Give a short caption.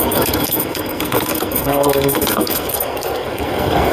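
Scattered metallic clinks and rattles of things being handled.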